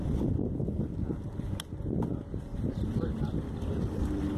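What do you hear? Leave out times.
Wind buffeting the microphone of a camera riding on a moving bicycle: a steady low rumble that rises and falls with the airflow.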